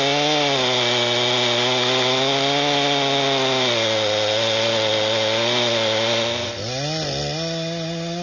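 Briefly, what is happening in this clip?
Chainsaw cutting up a fallen tree.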